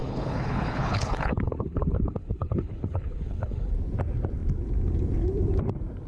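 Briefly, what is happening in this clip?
Wind rushing on the microphone above the water.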